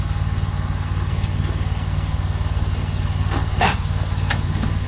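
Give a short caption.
Steady low hum of an engine running nearby.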